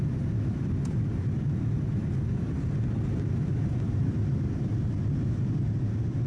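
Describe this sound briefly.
Steady low rumble of jet engines and rushing air heard inside the cabin of a Boeing 787-9 climbing out after takeoff.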